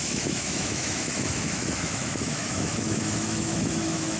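Street noise with a motor vehicle's engine running close by.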